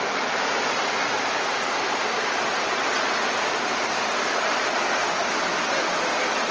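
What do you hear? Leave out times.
Whitewater rapids rushing steadily: a continuous, even wash of churning river water.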